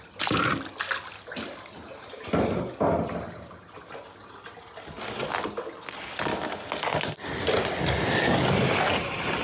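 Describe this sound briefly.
Water trickling and splashing in a hot spring bath, with scattered small splashes and drips.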